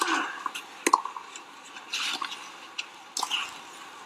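Tennis rally on a clay court: a series of sharp racket-on-ball strikes, roughly a second apart.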